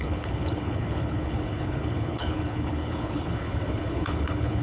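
A few small clicks and taps of dishes being handled, the sharpest about halfway through, over a steady low hum.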